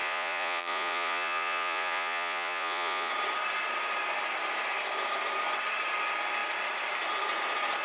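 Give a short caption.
Metal shaper running and cutting into a salvaged conveyor drive roller: a steady mechanical running sound with a steady whine and scattered light clicks.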